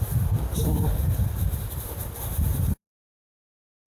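Hands rustling and pulling at dry straw mulch and soil, with a short murmur about a second in; the sound cuts off suddenly to silence about three seconds in.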